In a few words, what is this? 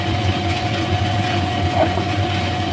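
motor hum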